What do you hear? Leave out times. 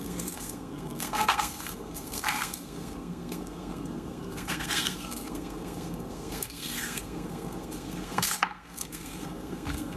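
A long thin kitchen knife drawn in long strokes along a branzino's backbone, making a scattered series of short scraping clicks as the blade runs over the bones and touches the plastic cutting board. A steady low hum sits underneath.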